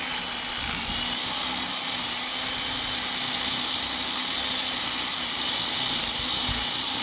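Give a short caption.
Cordless drill spinning a wire brush against a blower motor shaft, scrubbing rust off the steel: a steady motor whine with a scratchy hiss of wire on metal, the speed dipping briefly a few times as the brush bears on the shaft.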